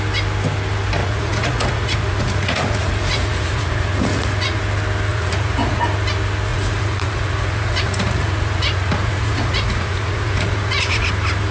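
Zebra finch moving about its cage: scattered light taps and rustles, with one sharp click about halfway through, over a steady low hum.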